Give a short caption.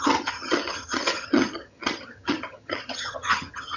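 Crushed ice being chewed in the mouth.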